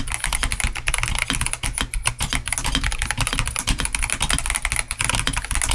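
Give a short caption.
Continuous fast typing on a RoyalAxe L75 mechanical keyboard with Gateron G-Pro Yellow linear switches and PBT keycaps: a dense, steady run of keystroke clacks.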